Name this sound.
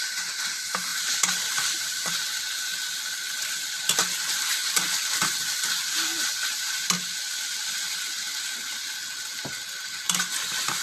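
stir-frying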